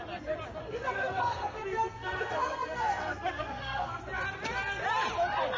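Several people talking over one another, overlapping voices that grow louder near the end.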